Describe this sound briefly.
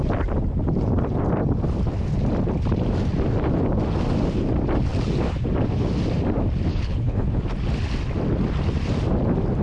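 Strong wind buffeting the camera microphone.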